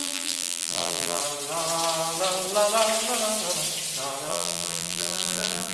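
A low voice singing a slow wordless tune in held notes that step up and down, over a steady hiss.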